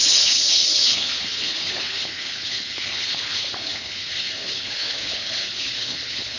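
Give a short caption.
Dry grain rustling as it is sifted in a steel sieve and raked by hand in a winnowing basket.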